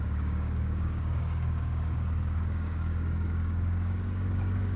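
Carbureted gas engine of a 2008 EZ-GO TXT golf cart running at a steady pitch as the cart drives through snow. The engine is still cold and not yet warmed up.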